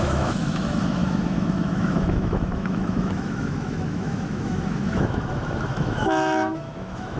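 Narrow-gauge diesel train running with a steady rumble, and one short horn blast about six seconds in.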